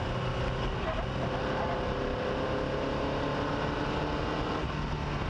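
Formula Vee racing car's air-cooled Volkswagen flat-four engine running hard under load, heard from onboard the car. The engine note climbs slowly, then falls away just before five seconds in.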